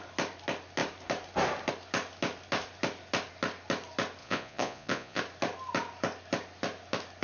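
Paddle ball toy: the ball on its elastic string striking the paddle in a steady run of sharp taps, about three a second, that stops shortly before the end.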